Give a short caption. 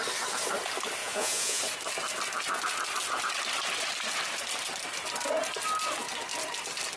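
Water spraying from a garden hose onto a brown bear's fur and the wet ground of its enclosure.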